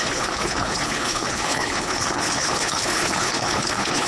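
Soup boiling hard in an earthenware pot: a steady, dense bubbling hiss.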